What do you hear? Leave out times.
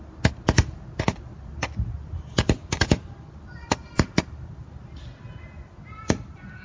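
A small twig fire burning shotgun shells: a few dozen sharp, irregular pops and cracks, some much louder than others, spread through the whole stretch.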